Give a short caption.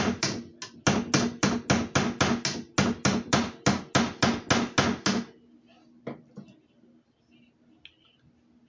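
Rapid tapping of metal on metal.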